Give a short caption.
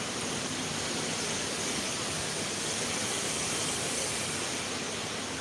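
A steady, even hiss with no clear events in it.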